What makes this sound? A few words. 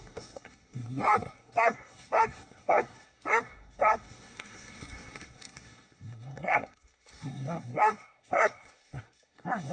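dog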